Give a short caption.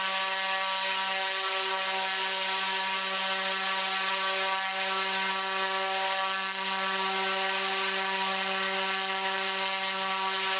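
T-Motor U13 100kV brushless motor driving a 29x9.5-inch three-blade carbon propeller at full throttle: a loud, steady hum with a rush of air, its pitch unchanging.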